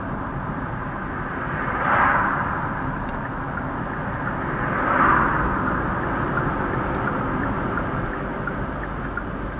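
Steady road and engine noise of a car driving at a constant speed, heard from inside the cabin. There are two brief swells of a higher hiss about three seconds apart.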